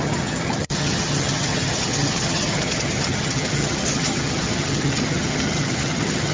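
Corn batter pancake frying in oil in a nonstick pan: a steady sizzle, broken by a brief gap about half a second in.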